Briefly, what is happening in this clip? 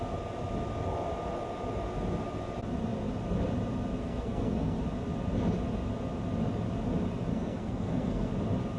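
Running noise of the JR East E655 series 'Nagomi' train heard from inside the car: a steady rumble of wheels on rails.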